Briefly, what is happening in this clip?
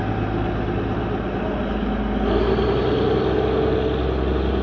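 Duomatic 09-32 track tamping machine's diesel engine running steadily as the machine moves along the track.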